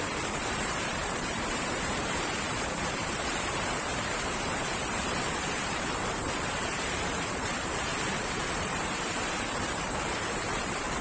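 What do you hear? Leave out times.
Express passenger train running at speed: a steady, unbroken rush of running and wind noise, with wind buffeting the microphone.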